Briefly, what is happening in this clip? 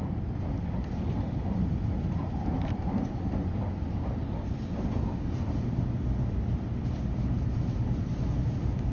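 N700-series Shinkansen heard from inside the passenger cabin: a steady low rumble of wheels on rail and running gear, with a few faint ticks.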